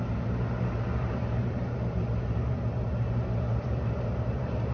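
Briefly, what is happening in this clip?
Combine harvester with a corn head running steadily as it harvests dry corn, its engine drone slowly growing louder as it approaches.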